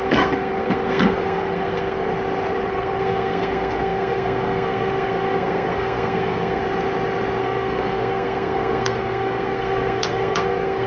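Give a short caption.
Steady electrical hum in a classroom, several even tones held unchanged.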